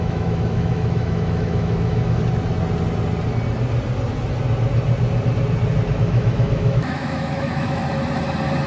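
JCB Fastrac tractor's engine running steadily under load, driving a KC Bruiser roller mill rolling grain, heard as a low steady hum from inside the cab. About six and a half seconds in, the sound cuts to the tractor and mill heard from outside: a steady machine hum with a higher whine and hiss.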